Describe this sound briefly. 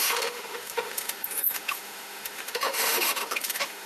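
Scattered clattering, scraping and rustling of a car radiator being handled into its new brackets and bolted in, in irregular short bursts with quieter gaps, over a faint steady hum.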